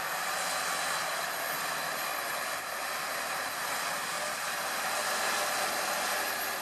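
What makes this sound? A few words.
tractor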